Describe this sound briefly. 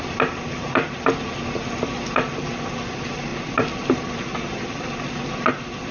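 About a dozen sharp, irregular taps of a small kitchen knife against a wooden cutting board as soft bread rolls are sliced open, some in quick pairs, over a steady low hum.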